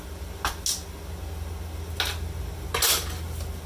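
Small sharp clicks and taps of laptop parts being handled as the old CMOS battery's wire connector is unplugged from the ThinkPad X40's board and the battery is set aside: four clicks, the loudest about three seconds in.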